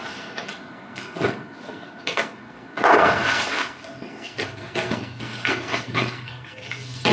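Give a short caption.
Rustling and crackling of a large rolled canvas print being unrolled and smoothed flat on a tiled floor by hand, with scattered knocks.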